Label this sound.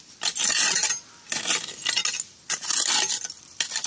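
digging hoe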